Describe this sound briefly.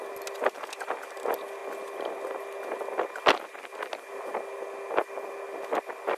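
Irregular sharp metallic clicks and knocks as a tight diesel fuel injector is worked back and forth with a bar and by hand to free it from a 1.6 TDI cylinder head, over a steady faint hum.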